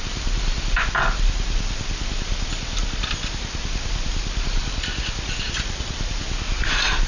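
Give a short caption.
Phillips screwdriver turning out a small screw at the aluminium bottom edge of an iMac, with a few scattered light metallic clicks and clinks over a steady low hum.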